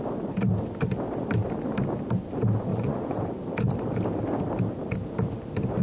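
Small waves slapping and knocking against a plastic fishing kayak's hull: irregular short thumps about once or twice a second over light wind noise, played back at three times speed.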